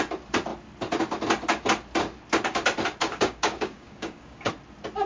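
Rapid, irregular tapping and clicking on a fish tank's light fixture, fingers hitting the plastic over and over to get the light to switch on. The taps thin out to a few scattered ones near the end.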